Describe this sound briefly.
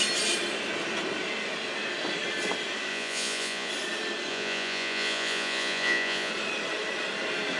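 Double-stack container cars of a Union Pacific intermodal freight train rolling past: a steady rumble of steel wheels on rail with high, thin wheel squeal.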